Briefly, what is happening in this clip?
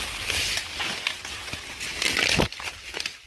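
Dry corn leaves and stalks rustling and crackling as someone pushes through a cornfield, the leaves brushing against the microphone.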